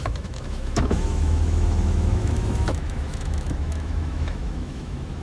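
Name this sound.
power window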